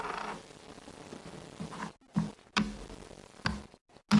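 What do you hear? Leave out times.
Backgammon checkers being moved and set down on a wooden backgammon board: about half a dozen sharp clacks with pauses between them, the first and loudest with a brief rattle after it.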